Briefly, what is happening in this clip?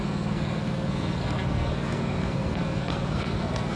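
A steady low mechanical rumble, like a motor running nearby.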